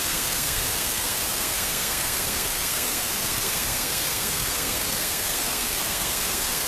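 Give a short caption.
Steady, even hiss with nothing else: the noise floor of an open recording microphone, with a couple of tiny clicks.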